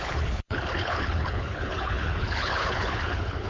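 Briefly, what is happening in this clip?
Small bay waves lapping and washing over a coarse sand beach, one soft wash after another, with wind rumbling on the microphone.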